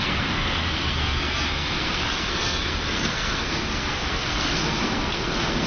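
Steady street traffic noise: cars running on a wet, slushy road, with a continuous low rumble.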